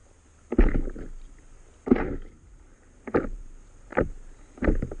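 Choppy sea water slapping and splashing against the hull of an inflatable paddle board, a sharp slap about every second, each with a low thud.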